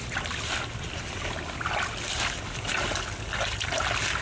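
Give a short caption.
Someone wading and rummaging in shallow muddy water among leafy water plants: irregular sloshes and splashes of feet and hands in the water.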